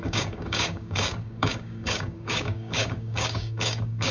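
Hand ratchet wrench clicking as it is swung back and forth to run down and tighten a nut, about three to four clicks a second. A steady low hum runs underneath.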